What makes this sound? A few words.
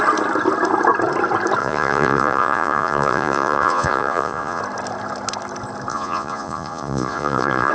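scuba bubbles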